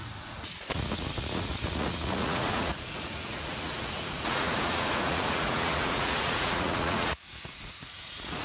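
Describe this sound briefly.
Electric arc welding: a loud, steady hiss of the arc.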